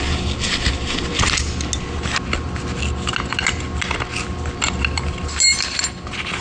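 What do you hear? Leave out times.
Metal clinks and clanks of hand tools and a steel hydraulic line fitting being worked loose on a tractor's valve body.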